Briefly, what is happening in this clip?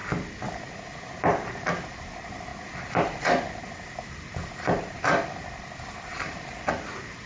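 Maxace Amber 2S folding knife's blade slicing through grapes and tapping down on a cutting board.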